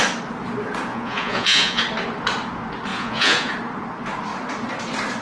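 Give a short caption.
Irregular clicks and knocks of plastic glazing packers and a UPVC window frame being handled and fitted, many short strikes.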